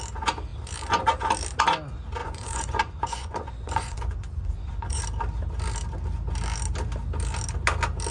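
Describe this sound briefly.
Hand socket ratchet wrench clicking in quick, uneven runs as its handle is swung back and forth on a bolt.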